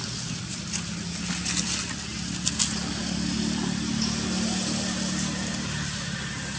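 A motor vehicle's engine running with a steady low hum, swelling through the middle and easing off near the end, with a few light crackles of dry leaves.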